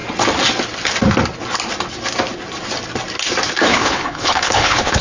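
Packing tape and wrapping being torn and crinkled off a parcel by hand: irregular rustling and crackling, with a few sharper snaps.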